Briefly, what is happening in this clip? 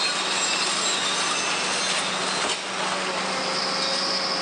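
Kobelco SK850 demolition excavator working its crusher attachment on concrete: the engine and hydraulics run steadily under load.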